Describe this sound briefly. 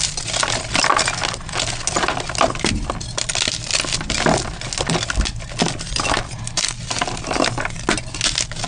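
Blocks of gym chalk crushed and snapped by hand: a dense, irregular crunching and crumbling, full of sharp cracks as the blocks break apart into powder.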